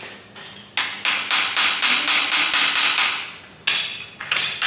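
Steel hammer striking a driver held against the timing-chain crank gear of a Chrysler 440 big-block, driving the gear onto the crankshaft snout. A quick run of sharp, ringing metal blows, about four a second, starts about a second in. After a short pause near the end a few more blows follow.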